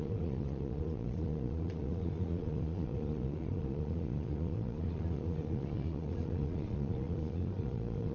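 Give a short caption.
Cabin noise inside an Airbus A320-200 airliner descending on approach: the steady rumble of its jet engines and the airflow past the fuselage.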